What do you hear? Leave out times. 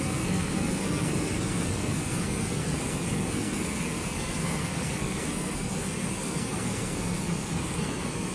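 Coach bus's diesel engine idling close by, a steady rumble under an even hiss.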